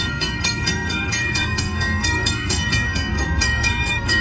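Railroad crossing warning bell ringing in rapid, even strikes, several a second, over the low rumble of an approaching train.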